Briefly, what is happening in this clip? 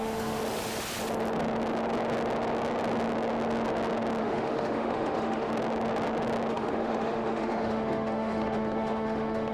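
RC model Spitfire's motor and propeller running at a steady, even pitch in flight over rushing air, with a few short crackles.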